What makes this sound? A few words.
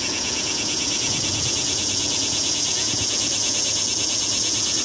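insect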